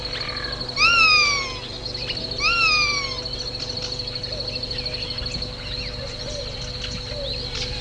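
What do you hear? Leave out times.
Film soundtrack ambience: a steady high-pitched chirring drone and scattered light clicks.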